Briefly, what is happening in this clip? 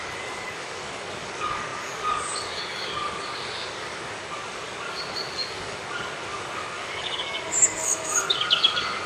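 Small songbirds calling and singing over a steady background hiss: short high notes and whistled phrases throughout.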